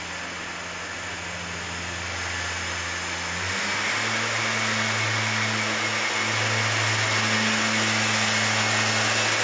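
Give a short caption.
STIHL backpack mist blower's two-stroke engine running with a steady rush of blown air.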